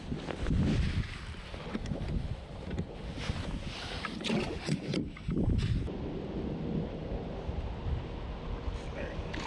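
Wind rumbling on the microphone, with a thump about half a second in and three sharp clicks around the middle as gear is handled on a carpeted boat deck.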